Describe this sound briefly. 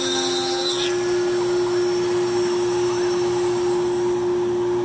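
CNC router's 3 hp spindle running with a steady whine while it peck-drills a 2x4 with a 7/16-inch twist drill at 800 RPM: three bursts of cutting noise as the bit plunges in and retracts to clear chips.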